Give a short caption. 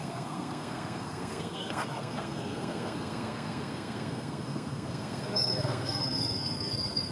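Background voices of people talking over a steady low vehicle hum.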